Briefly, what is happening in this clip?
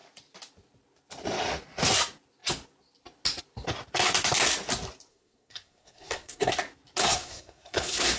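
Gerber pocket knife slicing the packing tape on a cardboard shipping box, with the box being handled: a string of short scraping, ripping and rustling bursts with brief pauses between them.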